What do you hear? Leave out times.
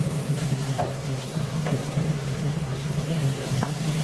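Spice masala frying in a hot pan, sizzling steadily over a low steady hum, with a few light clicks of a utensil stirring.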